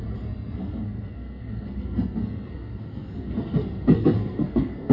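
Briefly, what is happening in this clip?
Running noise heard inside a JR West 223 series 2000-subseries trailer car (SaHa 223), which has no motors. The wheels rumble steadily on the rails.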